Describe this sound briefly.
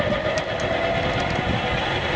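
Electric sugar cane juicer's motor running steadily as cane stalks are fed through its crushing rollers.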